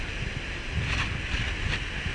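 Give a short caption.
Steady rush of a rocky mountain stream, with wind rumbling on the microphone.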